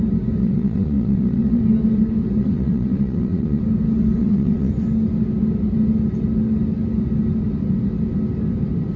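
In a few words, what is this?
jet engine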